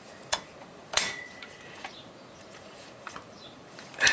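A few sparse metallic clinks of hand tools, a socket wrench and extension, being handled. One louder clink about a second in rings briefly, and another comes near the end; between them it is quiet.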